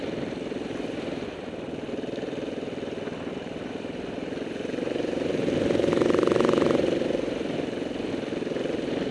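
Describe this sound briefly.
KTM 690 Enduro R's single-cylinder engine running as the bike rides a dirt trail.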